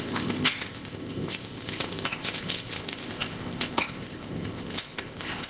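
Scrambled eggs sizzling in a frying pan while being stirred and scraped with a spatula, with frequent short scraping ticks of the utensil against the pan over a steady sizzle.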